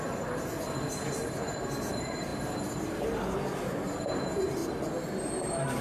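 Felt-tip marker squeaking on a whiteboard in short high squeals while words are written, over a steady background hiss. A small tap sounds about four seconds in.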